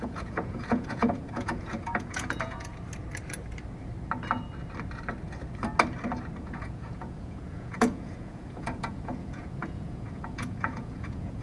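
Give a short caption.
Locking pliers working the spring hardware of a rusty rear drum brake: irregular metallic clicks, clinks and scrapes of steel on steel, with a few sharper clanks.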